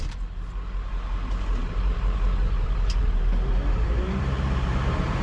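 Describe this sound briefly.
Diesel engine idling steadily.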